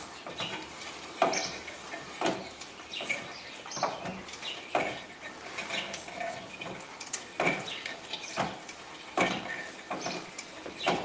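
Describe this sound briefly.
A scissor jack being cranked up by hand with its crank rod, lifting the car.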